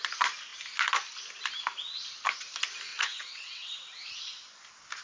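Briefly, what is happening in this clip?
A cat sharpening its claws on an interlocking foam floor mat.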